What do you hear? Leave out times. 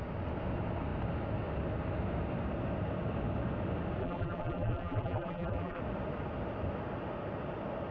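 Cabin noise of a Boeing 717 on its takeoff roll: the Rolls-Royce BR715 turbofans running at takeoff thrust over a heavy rumble from the wheels on the runway.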